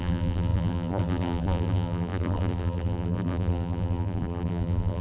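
Kerr Stuart narrow-gauge steam tank locomotive moving slowly along the track: a steady low rumble broken by a few sharp clanks about a second apart, with a faint hiss of steam.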